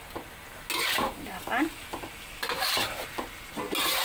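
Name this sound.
spatula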